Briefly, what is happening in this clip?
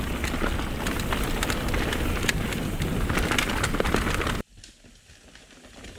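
Mountain bike descending a dirt singletrack: wind rushing over the camera microphone and knobby tyres rolling on dirt, with frequent clicks and rattles from the bike.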